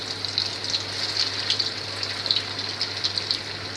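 Sabudana and potato tikkis deep-frying in hot oil: a steady sizzle with many small crackling pops.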